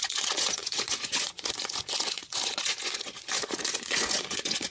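Foil wrapper of a trading-card pack being torn open and crumpled by hand: dense, irregular crinkling.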